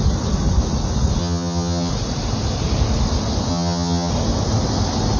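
Outdoor ambience: wind buffeting the microphone as an uneven low rumble, over a steady high hiss.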